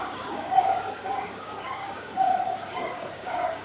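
Indistinct voices of a gathered congregation in a large hall, with short higher voice sounds coming and going and no clear words.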